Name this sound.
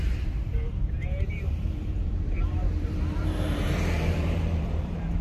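car interior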